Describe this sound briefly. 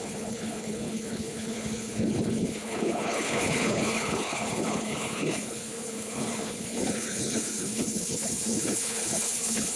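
Double Fairlie steam locomotive David Lloyd George pulling away slowly, with a steady low rumble and repeated beats from its working.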